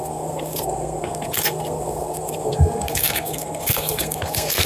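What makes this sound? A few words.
slime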